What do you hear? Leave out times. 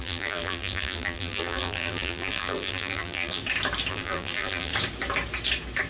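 Hot oil sizzling and crackling in a frying pan as rosemary sprigs and smashed garlic cloves fry in it, a dense run of small spits and pops.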